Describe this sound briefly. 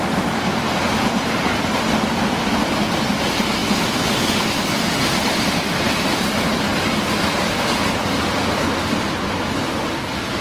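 A passing passenger train, loud and close, with the steady rumble and clatter of its carriages on the rails.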